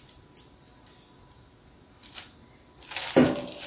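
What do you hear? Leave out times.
Metal tongs clicking and clattering against a smoker's grill grate and a metal pot as smoked chicken pieces are lifted out and dropped in, with a rustle of paper lining. Scattered light clicks.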